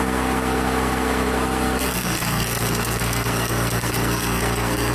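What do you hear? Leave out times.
A steady electrical hum.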